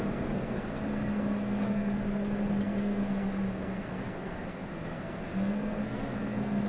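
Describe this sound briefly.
Vehicle's own engine and road noise heard from inside the cab while driving slowly in traffic.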